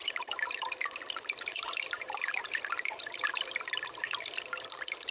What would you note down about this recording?
close-up recording of little streamlet